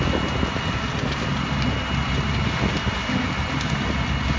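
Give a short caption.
Fireground noise: the steady rumble of fire engines running at a burning house.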